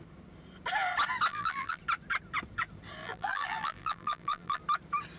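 A woman laughing hard in rapid, repeated shrill bursts, breaking out about half a second in, over the steady low hum of a car cabin.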